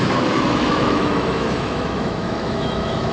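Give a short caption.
A procession of modern farm tractors, including JCB Fastracs, drives past one after another with diesel engines running steadily.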